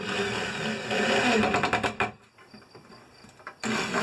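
Small no-name electric drill used as a screwdriver, driving screws through aluminium angle into plywood: the motor whines for about two seconds and ends in a quick series of clicks, then after a short pause starts again near the end.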